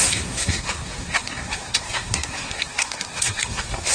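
People eating noodle soup, slurping and chewing, with scattered sharp clicks of chopsticks and spoons against bowls. A hissy slurp comes at the start and another near the end.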